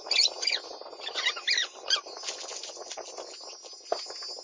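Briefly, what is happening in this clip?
Electric hair clippers running through a man's hair with a steady buzz. Several short, high squeaks cut over it.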